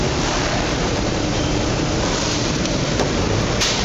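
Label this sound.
machinery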